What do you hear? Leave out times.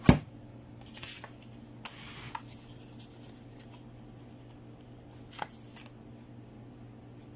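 Hands handling small plastic toy pieces: a few sharp clicks and taps.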